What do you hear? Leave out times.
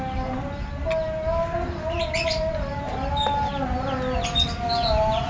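Small birds chirping over a faint, sustained wavering tone.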